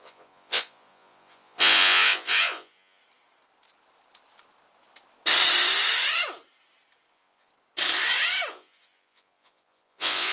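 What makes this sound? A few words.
power driver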